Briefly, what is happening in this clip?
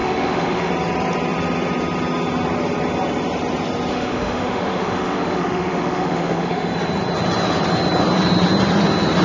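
Metal roofing sheet roll-forming machine running: a steady machine hum with several steady tones over a mechanical rumble.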